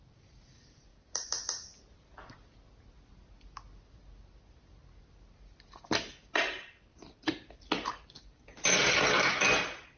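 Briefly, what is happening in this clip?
Hands squishing and folding slime mixed with foam beads, giving a series of wet clicks, crackles and squelches with short quiet gaps between.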